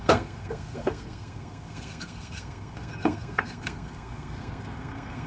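Wooden strips knocking against and rubbing over a cast-iron framing clamp as they are set into its jaws: a sharp knock about half a second in, a couple of lighter taps just after, and a few more knocks around the middle.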